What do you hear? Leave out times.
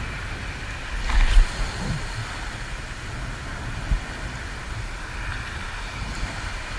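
Steady wash of sea water on a rocky shore with a low rumble of wind on the microphone.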